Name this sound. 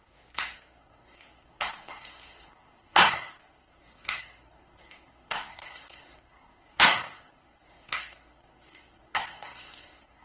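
impacts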